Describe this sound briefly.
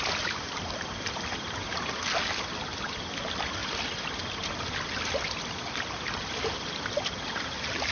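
River water running steadily over rocks in a rapid.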